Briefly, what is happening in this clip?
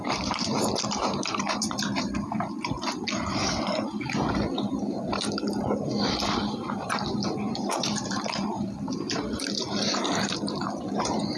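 Two people eating puri with haleem close to the microphone: steady chewing and biting with many irregular sharp clicks, over a steady low hum.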